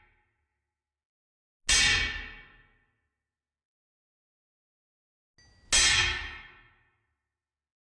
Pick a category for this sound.
Sound effects > Objects / House appliances